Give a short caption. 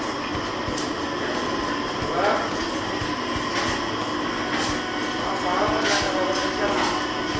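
Steady humming room noise of a restaurant, with faint voices in the background and scattered light clicks.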